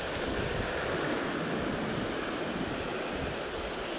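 Surf washing over a flat sandstone rock shelf, a steady rushing of foaming water, with wind buffeting the microphone.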